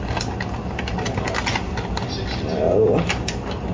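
Small packet of soup mix crinkling and clicking with many faint, irregular crackles as it is pulled and twisted in the hands, a packet that is hard to open.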